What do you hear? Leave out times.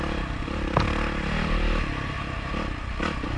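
Yamaha dirt bike engine, heard on board, pulling away and running along a rough forest trail, its revs rising and falling. Clattering and knocks from the bike run through it, with a couple of sharp clicks late on.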